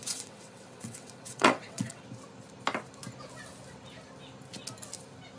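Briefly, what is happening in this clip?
Wooden rolling pin rolling dough out thin on parchment paper on a countertop: quiet rolling with a few soft knocks.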